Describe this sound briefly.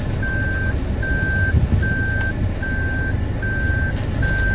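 Toyota Rush's in-cabin reverse warning beeper sounding with the automatic in reverse.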